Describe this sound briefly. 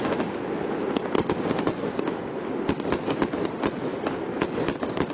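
Aerial fireworks display.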